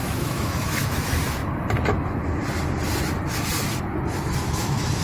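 Manual window crank of a 1972 Mercedes W115's door being turned, a faint steady mechanical rubbing from the window regulator with a few light clicks as the glass moves.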